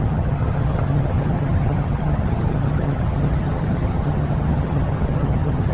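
Wind blowing across the microphone: a steady low-pitched noise.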